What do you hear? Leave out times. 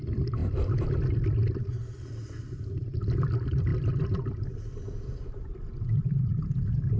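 Muffled underwater water noise picked up by a GoPro in its waterproof housing while a swimmer moves through shallow water.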